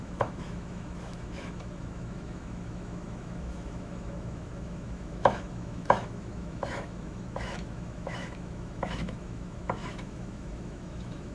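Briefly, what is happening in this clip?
Chef's knife chopping raw beef on a wooden cutting board.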